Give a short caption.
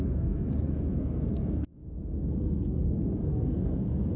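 Steady cabin noise inside an Airbus A319 airliner: a loud, deep rumble with airflow hiss.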